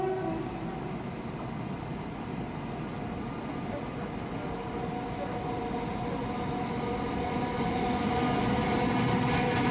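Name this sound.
train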